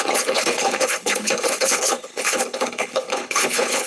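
Metal spoon stirring and scraping a thick roasted-gram flour burfi mixture in a metal kadai, with quick, repeated clicks and scrapes against the pan.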